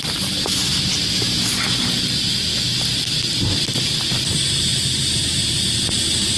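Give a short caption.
Handling noise in a truck's engine bay: scattered sharp clicks and taps, a dozen or more, irregularly spaced, over a steady high-pitched hiss.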